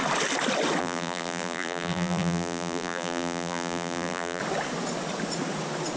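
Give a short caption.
A person wading through shallow water.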